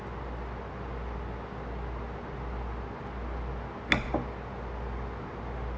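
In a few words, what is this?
fork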